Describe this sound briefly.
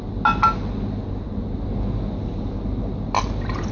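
Glass clinks and ice cubes rattling as an amber drink is poured from a small glass over ice in a larger glass.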